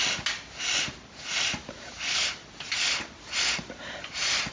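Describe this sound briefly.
Puffs of breath blown through a drinking straw onto wet acrylic paint, fanning the paint outward. Faint and airy.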